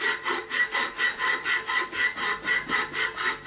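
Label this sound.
file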